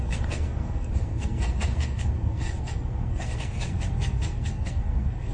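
Paintbrush scrubbing and dabbing paint on a plastic palette tray while mixing a brown: faint, quick, uneven scratchy strokes, several a second.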